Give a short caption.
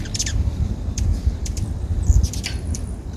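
Birds chirping: many short, sharp, high chirps.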